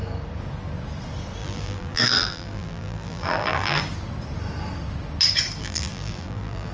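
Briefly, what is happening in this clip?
A few separate clinks and knocks as ingredients go into a ceramic bowl.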